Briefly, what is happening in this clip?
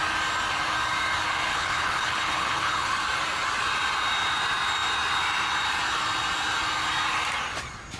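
Hand-held hot-air blower running steadily, blown down onto wet pour-art resin.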